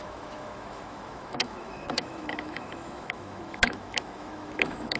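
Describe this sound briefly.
Irregular light clicks and ticks from the hand-crank mechanism and handwheel of a 1902 Singer 48K sewing machine being handled.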